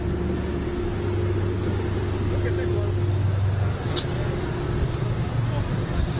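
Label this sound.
car engine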